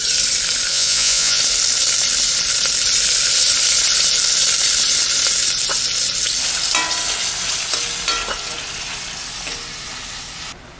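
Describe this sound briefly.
Food frying in hot oil in a steel kadai on a gas stove, a loud steady sizzle.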